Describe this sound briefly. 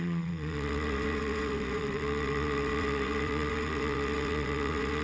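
A .90 four-stroke glow (nitro) model airplane engine running in flight, heard close up from a camera mounted on the plane.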